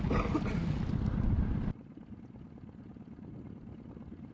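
Wind rumbling on the microphone, loud for about two seconds, then cutting off suddenly to a quieter, steady low outdoor rumble.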